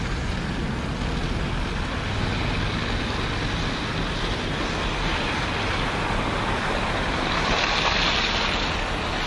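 Steady rushing noise of an approaching SEPTA Silverliner IV electric railcar train running through snow, with wind buffeting the microphone. A brighter hiss swells about seven seconds in.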